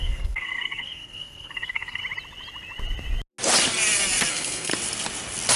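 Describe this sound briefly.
A chorus of frogs trilling in short pulsed bursts over a steady high chirring.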